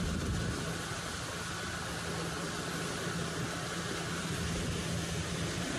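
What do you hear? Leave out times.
Small boat's motor running steadily under way, with a constant rushing hiss over its low hum.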